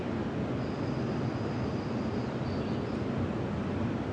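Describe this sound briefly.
Steady rushing of flowing river water.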